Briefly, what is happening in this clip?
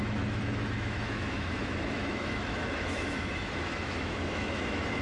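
Freight train of autorack cars rolling past, steel wheels running on the rails.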